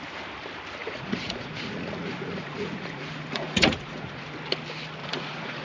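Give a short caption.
Small fishing boat on the water.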